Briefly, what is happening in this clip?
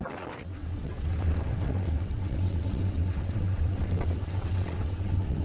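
Wind and the rush of the sea past a large ship under way at sea, over a steady low drone from the ship's engines.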